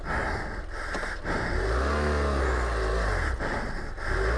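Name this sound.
motorcycle engine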